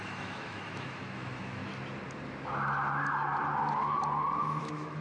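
Street traffic, with a motor vehicle passing close by on the road: its engine swells up suddenly a little over halfway through and fades away near the end.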